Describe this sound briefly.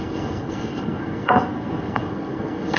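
Wooden rolling pin rolling out dough on a granite countertop: a soft rubbing with several sharp knocks as the pin strikes the stone.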